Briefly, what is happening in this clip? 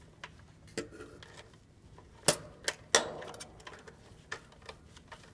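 Irregular clicks and taps of needle-nose pliers and crimp terminals as control wires are pushed back onto an air-conditioner contactor's terminals, with wires rustling against the sheet-metal cabinet in between; a few of the clicks are sharp and loud.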